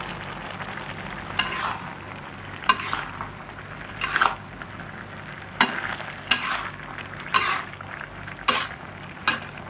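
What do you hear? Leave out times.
Pinakbet of vegetables and pork sizzling in a deep pan as it is stirred, with a steady frying hiss and a spoon knocking and scraping against the pan.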